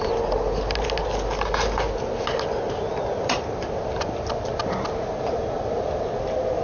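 Scattered sharp clicks and taps, such as dogs' claws on concrete as a big dog and a puppy tussle, over a steady low hum. One click about three and a half seconds in is louder than the rest.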